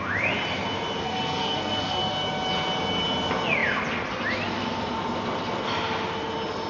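1325 CNC wood router's axis drive motors whining as the gantry and spindle travel over the table. The whine glides down as an axis slows and reverses, then rises and holds while it travels, falling and rising again around the middle and falling once more near the end, over a steady machine hum.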